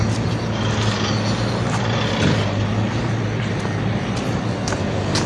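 Steady low hum of street traffic, a running engine's drone holding one pitch, with a few faint clicks.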